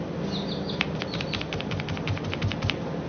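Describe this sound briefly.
Fingertip dabbing wet paint onto paper.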